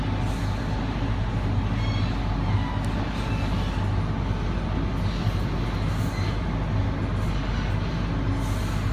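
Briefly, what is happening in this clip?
Electric suburban train running, heard from inside the carriage: a steady low rumble and hum of wheels and motors.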